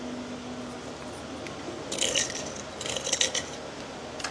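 A plastic spoon scooping coarse pink salt in a glass jar and sprinkling it over the taro: two short gritty, scratchy bursts about two and three seconds in.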